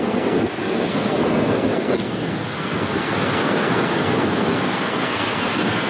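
Steady wind rushing over the microphone, mixed with the wash of surf on a sandy beach.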